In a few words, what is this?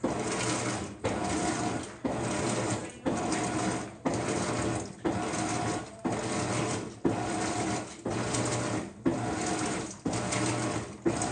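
washing machine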